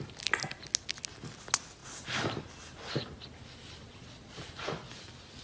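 Newborn puppy making small mouth and nose sounds: a run of small clicks over the first two seconds, then a few soft breathy snuffles.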